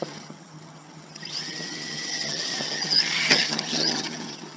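Electric motor of a radio-controlled monster truck whining as the truck drives on snow, the whine building about one and a half seconds in, with a single knock about three and a half seconds in.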